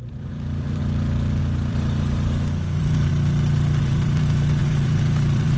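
A steady, engine-like hum with a hiss of noise over it. It swells during the first second, and its low tone grows stronger about three seconds in.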